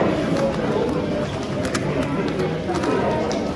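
X-Man Galaxy v2 Megaminx turned rapidly by hand, its plastic faces clicking in quick irregular runs, over a steady murmur of voices in a large room.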